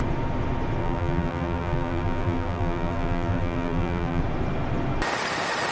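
Military helicopter's engines and rotor heard from inside the cockpit as a steady, heavy low rumble. About four and a half seconds in it cuts suddenly to a quieter, even hiss of engine and rushing air.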